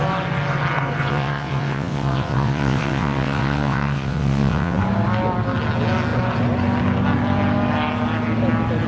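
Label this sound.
car engine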